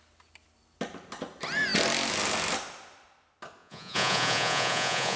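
Cordless impact driver running a seat-mounting bolt down in two runs: a short burst about a second in that spins up in pitch, then a longer steady run from about four seconds in. A small click at the very start as the socket goes onto the tool.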